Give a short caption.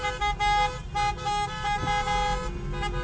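A chorus of car horns honking together, several horns at different pitches overlapping in long and short blasts over a low rumble, heard from inside a car through an opened side window.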